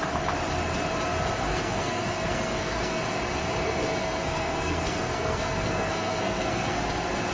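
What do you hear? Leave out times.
Romi Galaxy CNC lathe running idle.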